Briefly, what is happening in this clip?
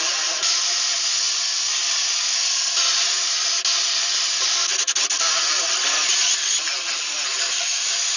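Cordless drill with a Forstner bit boring into a dry oak root: a steady motor whine over the rasp of the bit cutting wood.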